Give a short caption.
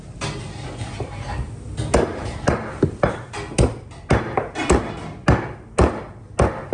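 Butcher's blade chopping through meat and bone on a wooden chopping block.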